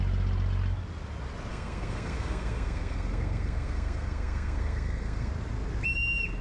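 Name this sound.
boat whistle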